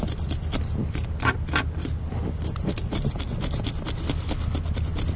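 A spoon scraping the scales off a pigfish in quick, repeated short strokes; the scales come off easily. A steady low hum runs underneath.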